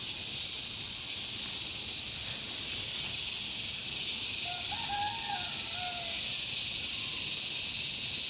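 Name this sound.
insects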